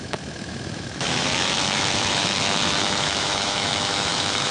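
Paramotor engine and propeller running steadily in flight, cutting in loud and sudden about a second in after a single click.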